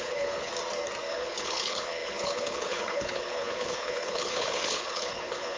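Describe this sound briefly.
KitchenAid electric hand mixer running steadily, its beaters working flour and almond meal into creamed butter to make a crumbly cookie dough.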